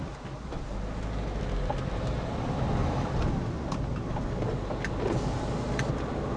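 A car's engine and tyre noise heard from inside the cabin, growing louder as the car pulls away from a standstill and picks up speed. A few light ticks sound partway through.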